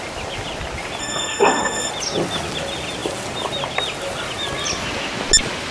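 Chickens clucking, with one louder call about a second in, over a steady scatter of small birds chirping. A single sharp click sounds near the end.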